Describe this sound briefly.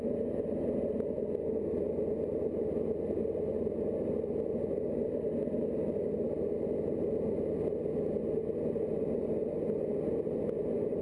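Diamond DA40 light aircraft's piston engine and propeller droning steadily in flight, heard inside the cockpit.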